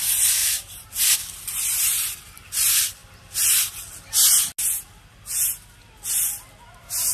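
Fibre brooms sweeping sand and grit across a concrete road, with repeated scratchy swishes a little under one a second.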